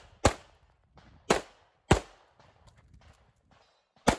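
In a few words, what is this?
pistol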